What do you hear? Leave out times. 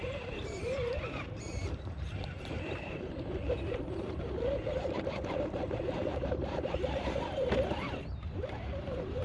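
Electric motors and gear trains of 1/10-scale RC rock crawlers whining, the pitch rising and falling as the throttle is worked on the climb. Scattered sharp clicks and knocks come from tyres and chassis on rock.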